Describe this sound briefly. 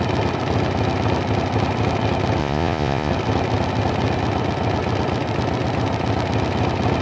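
Steady drone of a running engine.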